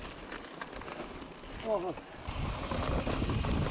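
Wind buffeting the camera microphone and mountain bike tyres rolling over dry dirt and rock singletrack, with scattered rattles from the bike; the rushing noise gets louder about two and a half seconds in. A rider exclaims "oh" about two seconds in.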